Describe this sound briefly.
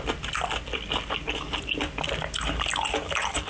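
Close-miked eating: a person slurping and chewing spicy stir-fried jjamppong noodles, with a dense run of wet smacks and clicks.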